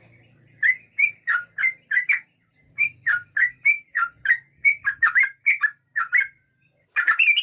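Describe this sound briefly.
Yellow-vented bulbul (trucukan) singing in an agitated, fighting mood: rapid bursts of bubbling, chattering notes, phrase after phrase, separated by short pauses.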